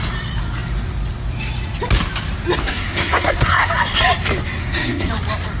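A single sharp knock about one and a half seconds in, with a couple of fainter knocks after it, over a steady low rumble. Voices call out in the second half.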